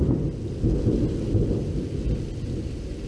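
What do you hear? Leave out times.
Thunder from a lightning strike about 1.3 km away.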